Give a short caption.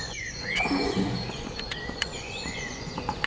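Many small birds chirping and calling over one another above a steady background hiss, like a woodland ambience, with a few sharp clicks.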